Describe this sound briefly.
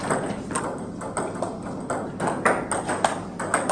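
Table tennis rally: the ball clicking sharply and repeatedly off the bats and the table, many hits in quick succession, with more ball clicks from neighbouring tables.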